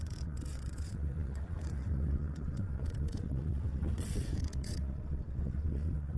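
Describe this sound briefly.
Trolling reel being cranked as a fish is brought to the boat, a mechanical winding with scattered clicks, over heavy wind rumble on the microphone.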